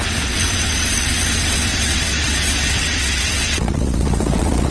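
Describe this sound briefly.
Kamov Ka-52 attack helicopter running: a steady low throb from its turbine engines and coaxial rotors.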